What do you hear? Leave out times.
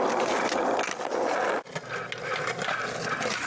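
Skateboard wheels rolling over rough concrete, with sharp clacks of the board.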